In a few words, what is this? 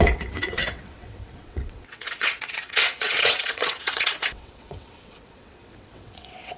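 sawdust rustling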